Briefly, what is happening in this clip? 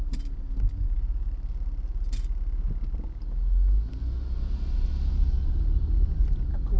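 Steady low rumble of a car's engine and tyres heard from inside the cabin while driving slowly, with scattered short clicks and rattles.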